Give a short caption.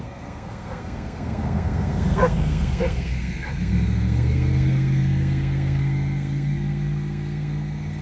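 A car going by.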